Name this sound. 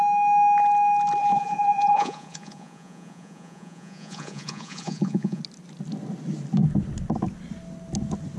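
kayak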